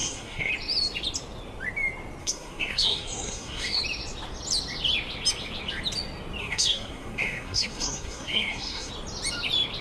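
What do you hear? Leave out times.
Songbirds chirping and singing, a dense overlapping run of quick high chirps.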